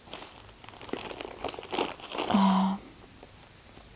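Rustling and crinkling with small sharp clicks as pieces of costume jewelry are handled and picked out of a pile, ending in a brief steady low hum about two and a half seconds in.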